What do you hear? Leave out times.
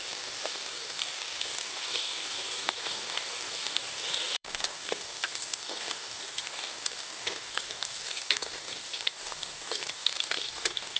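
Battered pork ribs deep-frying in hot oil in a wok: a steady sizzle with many crackling pops.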